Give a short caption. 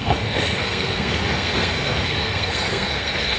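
Hiroshima Electric Railway 3700-series articulated tram pulling into the stop: wheels rumbling on the rails under steady high-pitched wheel squeal.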